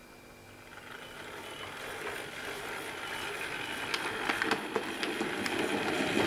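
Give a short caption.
Model railway train, the tank locomotive 5500 hauling milk tank wagons, running along the layout track.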